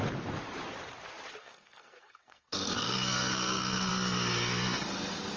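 Pool water splashing as people fall off a floating board, dying away over the next two seconds. About two and a half seconds in, a small children's motorbike engine comes in abruptly, running at a steady pitch and easing off a little near the end.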